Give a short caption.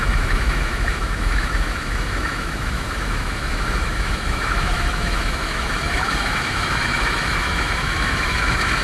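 Shallow stream water rushing steadily and splashing around the wheels of a Traxxas TRX-4 RC crawler truck as it drives through the current.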